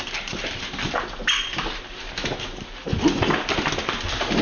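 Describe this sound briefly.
A small white dog whimpering in short, pitched cries, with clicks and scuffles of its claws on a hardwood floor.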